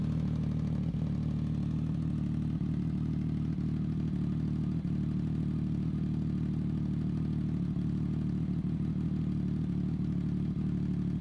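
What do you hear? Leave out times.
2020 Yamaha MT-09's 847 cc three-cylinder engine, through an aftermarket titanium exhaust, started on the button: it catches at once and settles into a steady idle.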